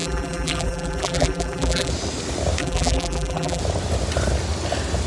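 Wind buffeting a phone's microphone, a steady low rumble, with a few faint clicks.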